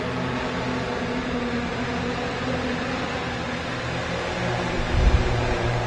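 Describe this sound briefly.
Steady drone of a multi-rotor aircraft's propellers and engines, a hum under a wash of rushing noise.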